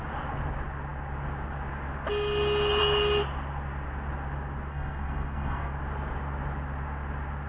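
Car horn sounding once, a steady blast of about a second, honked at a slow driver in the passing lane. Steady road and engine hum runs under it.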